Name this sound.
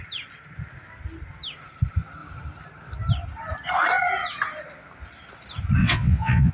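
rooster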